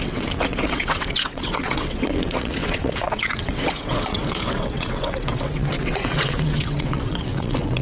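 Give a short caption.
A metal knife and a wooden fork working through meat and rice in a thick, saucy stew: wet squelching and sloshing of sauce with many small clicks and scrapes of the utensils.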